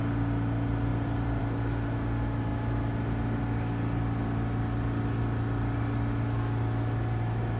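New York City subway train in the station, giving a steady, loud hum with constant low tones and no clanks or brake sounds.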